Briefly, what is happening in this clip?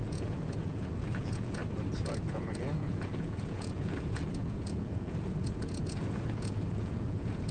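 Vehicle driving along a road, heard from inside.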